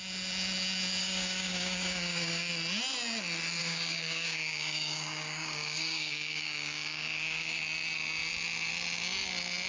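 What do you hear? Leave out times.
Small nitro (glow-fuel) engine of a radio-controlled F1 racing boat running at speed.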